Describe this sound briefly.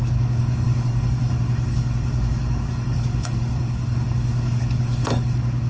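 Small clicks of a 1982 Honda ATC 110 carburetor's parts being handled and fitted back together by hand.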